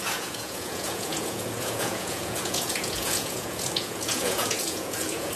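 Water running from a kitchen tap into the sink as dishes are washed, with a few sharp knocks near the end.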